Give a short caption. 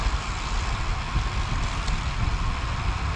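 Wind rushing and buffeting over the microphone of a bike-mounted camera while riding a bicycle, a steady low rumble with hiss.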